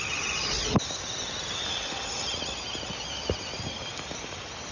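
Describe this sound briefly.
Steady hiss of rain with insects chirping high and wavering.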